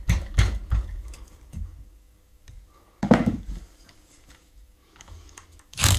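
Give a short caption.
Screwdriver prying and tapping at a mobility scooter's rear wheel hub, bending the axle nut's retaining lugs: irregular metal clicks, scrapes and knocks.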